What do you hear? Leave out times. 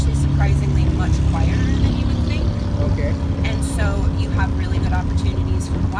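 Steady engine and road drone heard inside the cabin of a moving Chevrolet van at highway speed, with faint, indistinct talk over it.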